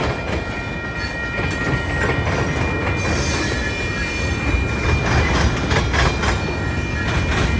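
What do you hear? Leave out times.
Freight train's tank cars and boxcars rolling past close by: a steady clatter of steel wheels over the rail joints.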